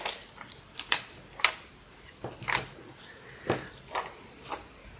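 Light, irregular clicks and ticks, about a dozen, from small craft sequins and pearl beads being picked out and set down by hand.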